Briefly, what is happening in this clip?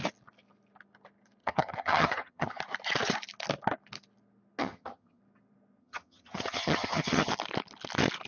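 Clear plastic wrap from a trading-card box being torn off and crumpled by hand, crackling and crinkling in three bursts.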